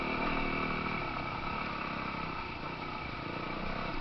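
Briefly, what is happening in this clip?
Dirt bike engines running, the engine note rising and falling with the throttle.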